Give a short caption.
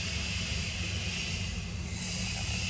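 Steady forest ambience: a high insect drone over a low rumble, with one sharp click late on.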